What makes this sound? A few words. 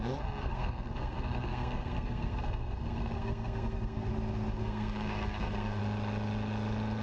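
racing car engine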